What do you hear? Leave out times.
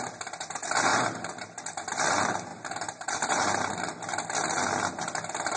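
Inboard engine of an offshore powerboat running on its trailer, out of the water, exhausting through open transom exhaust tips.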